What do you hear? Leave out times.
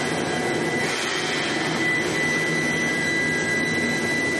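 Drill-pipe induction hardening and tempering line running: steady industrial machine noise with a constant high-pitched whine over a rumble.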